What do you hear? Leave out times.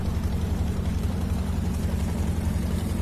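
Water gushing from an irrigation pump outlet and churning along a concrete channel, over a steady low engine-like hum from the pump.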